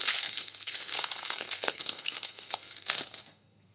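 Wrapper of a Magic: The Gathering booster pack crinkling as it is handled, a dense crackle that stops about three and a half seconds in.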